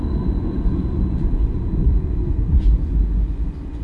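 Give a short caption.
Stadler Variobahn tram heard from the driver's cab as it slows to a stop.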